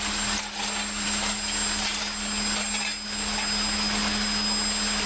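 Ready-mix concrete truck running while wet concrete pours down its metal chute: a steady noisy rush with a constant hum, and a few brief scrapes and knocks.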